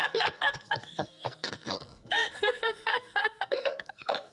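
A man and a woman laughing in irregular fits and snickers, dying down near the end.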